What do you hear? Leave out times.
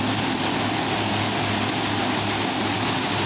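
Monster truck engines running loud and steady.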